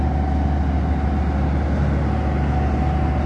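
Engine of a passing motor vessel running steadily: a low hum with a thin, steady whine above it.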